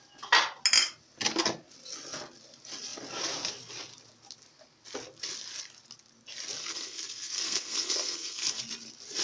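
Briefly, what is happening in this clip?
Plastic wrapping crinkling and cardboard rustling as hard plastic popcorn-maker parts are unpacked and handled. Irregular clicks and clacks come from the plastic pieces knocking together.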